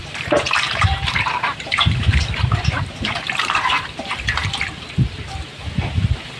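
Water sloshing and splashing in a shallow steel bowl as hands rub and rinse a peeled banana flower core, in uneven spells, with a single sharp knock about half a second in.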